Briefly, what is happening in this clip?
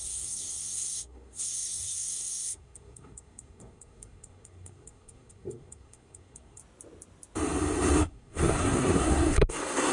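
Pioneer head unit's auto EQ and time-alignment measurement playing test signals through the car's Hertz speakers. First come bursts of high-pitched hiss from the right tweeter with short gaps.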